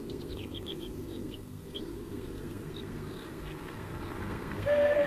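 Garden birds chirping over a low steady rumble; about four and a half seconds in, a short steady whistle blast from the approaching Gauge 1 model locomotive.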